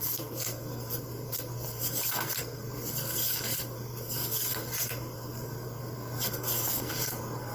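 Canadian polymer $20 banknotes being thumbed through one at a time, each note slid off the stack with a faint, crisp flick. The flicks come irregularly, about one or two a second.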